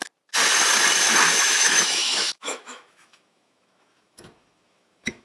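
Cordless drill running into a stacked slate stone wall: a brief burst, then a steady two-second run that stops. A couple of light knocks follow near the end.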